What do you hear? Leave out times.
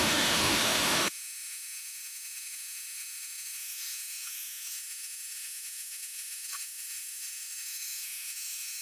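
Long-handled gas torch hissing steadily as its flame heats steel rebar for bending.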